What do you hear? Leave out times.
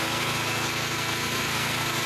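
Vicsec VC13 mini excavator's 13.5 hp Briggs & Stratton engine running steadily under load as the machine tracks and works its arm, with occasional clunks.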